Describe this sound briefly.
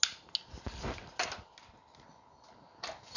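A string of light metallic clicks and knocks as an air impact wrench is handled and its socket set onto a mower deck spindle's pulley nut; the wrench is not yet running.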